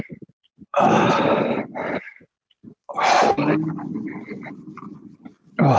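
Forceful, heavy exhales of a man working hard in a resistance-band workout: three rough puffs of breath, about half a second in, in the middle and near the end, the middle one trailing off into a faint low hum.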